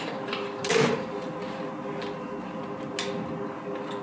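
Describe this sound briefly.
Scattered clicks and knocks of hands fitting cables inside an open desktop PC case.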